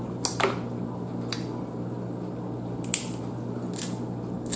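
Eating snow crab legs by hand: a few short, sharp cracks and wet clicks as the thin shells are snapped and picked apart and the meat is eaten.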